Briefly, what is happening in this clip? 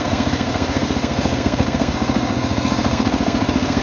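Engine of a homemade bandsaw sawmill running steadily at an even speed, not yet under cutting load.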